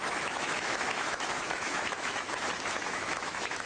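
Audience applauding steadily, a round of applause from a seated group of several dozen people.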